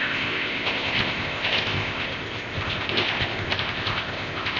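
Model train running on a layout's track, its wheels giving fast, irregular clicking over a steady hiss. The clicking starts about one and a half seconds in.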